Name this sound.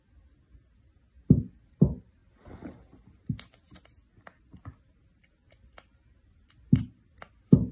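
cat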